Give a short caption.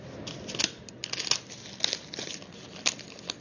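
Plastic packet of craft shells crinkling and rustling as it is cut open and handled.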